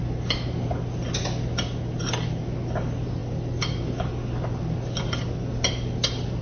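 Metal spoon stirring a dry spice rub in a small glass bowl: faint, irregular light ticks as the spoon touches the glass, over a low steady hum.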